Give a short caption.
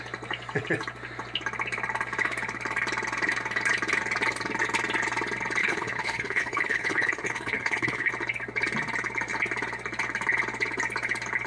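Jet aquarium gravel vacuum sucking tank water through its hose, making a steady weird noise.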